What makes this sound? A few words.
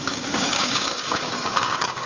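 toy train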